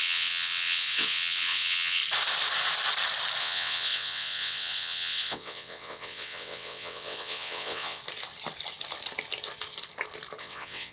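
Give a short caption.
Onions, spices and tomatoes frying in hot oil in a pan, a steady sizzle with scattered clicks and scrapes of a spatula stirring against the pan.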